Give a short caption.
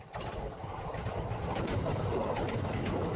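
Kintetsu electric trains passing, their wheels clacking over the rail joints over a steady rumble.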